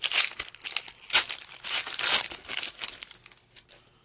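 Foil trading-card pack wrapper crinkling as it is torn open and crumpled by hand, in irregular crackly bursts that thin out toward the end.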